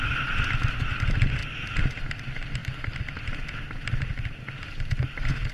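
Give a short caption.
A few knocks and rattles as a mountain bike is handled on the trail.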